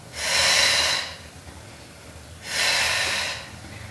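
A woman's audible breaths while she holds an abdominal crunch and taps a leg down and up: two breaths, each about a second long, the first just after the start and the second a little before the end.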